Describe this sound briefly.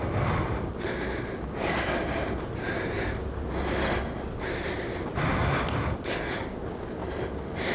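A woman breathing hard during a high-intensity cycling interval.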